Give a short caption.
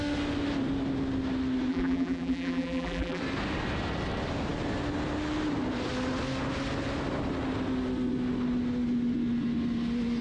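Honda CB1000R's inline-four engine running under way, heard from onboard over steady wind and road rush.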